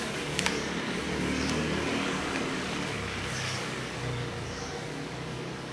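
Outdoor background: a steady low hum, a sharp click just under a second in, and a few short high chirps scattered through.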